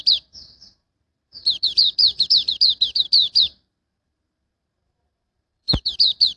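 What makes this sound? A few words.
songbird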